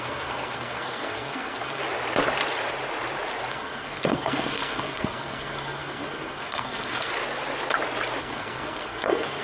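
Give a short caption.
River stones being lifted and set down on other stones in a shallow stream: sharp clacks of rock on rock at irregular intervals, some with a short splash, over the steady rush of running water.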